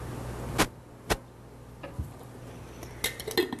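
Glass jars and their lids being handled on a table: two sharp knocks about a second in, a lighter tap at about two seconds, and a few small clicks near the end.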